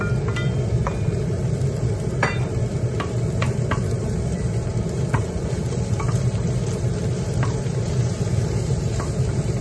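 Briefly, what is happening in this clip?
Pork stir-frying in a nonstick pan: a steady sizzle, with a wooden spatula scraping and knocking against the pan in scattered sharp clicks.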